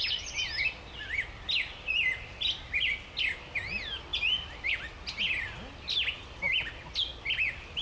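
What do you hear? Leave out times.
Songbirds singing in an early-morning chorus: many overlapping short chirps and trills with hardly a pause.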